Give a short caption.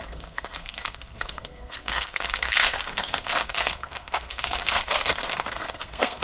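Foil wrapper of a Topps Chrome Black trading-card pack crinkling and being torn open by hand: a steady run of quick, sharp crackles.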